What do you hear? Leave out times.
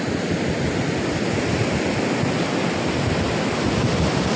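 Surf breaking and washing up a sandy beach: a steady, continuous rush of small waves.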